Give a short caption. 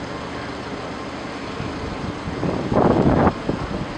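Steady running of parked emergency vehicles' engines, a low even hum.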